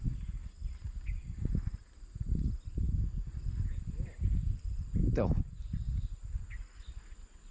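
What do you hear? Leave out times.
A baitcasting reel during a cast.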